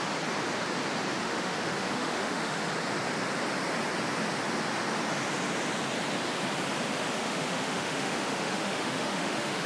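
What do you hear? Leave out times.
Fast mountain stream flowing into a limestone cave, a steady rush of water.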